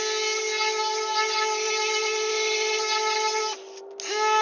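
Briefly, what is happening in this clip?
Milwaukee 15 mm random orbital polisher running steadily, its pad and cutting compound working oxidized paint on a truck fender.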